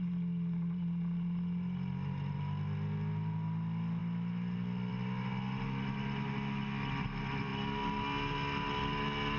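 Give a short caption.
Sport motorcycle engine heard from a camera mounted on the bike, running hard on track.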